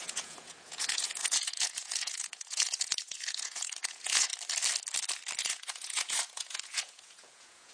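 Foil wrapper of an Upper Deck Finite basketball card pack crinkling and tearing as it is ripped open by hand, a dense crackle that dies down near the end.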